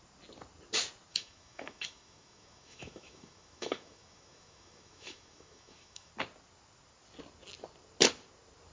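A cat batting at a wand toy beside a fabric cat tunnel: about a dozen short, sharp taps and rustles at uneven intervals, the loudest about half a second in and near the end.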